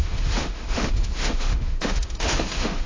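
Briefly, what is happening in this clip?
Wind buffeting the microphone: a heavy low rumble with irregular crackling.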